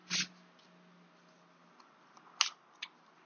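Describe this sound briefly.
Oracle cards being handled: soft rustles and a few sharp clicks, spread unevenly, as the cards are picked up and set down.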